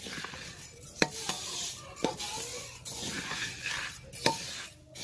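Whole wheat grains being dry-roasted in a metal karahi and turned with a slotted metal spatula: a rustling, scraping hiss of grain sliding over the metal, with a few sharp clicks of the spatula against the pan.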